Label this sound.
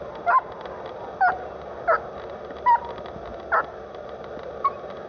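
dog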